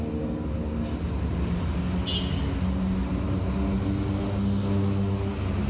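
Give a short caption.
Busy city road traffic heard from the sidewalk: cars, motorbikes and heavier vehicles running past with a steady roadway hum.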